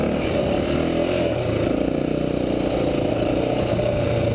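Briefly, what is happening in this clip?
Honda XR400 dirt bike's single-cylinder four-stroke engine running under way on a dirt trail, heard from a handlebar-mounted camera; the engine note steps up and down with the throttle.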